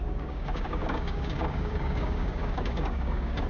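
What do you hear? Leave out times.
Diesel engine of a Kubota loader with a Cotech snow plow running steadily under load.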